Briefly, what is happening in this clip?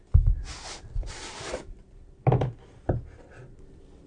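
A hardcover book being drawn out of its cardboard slipcase.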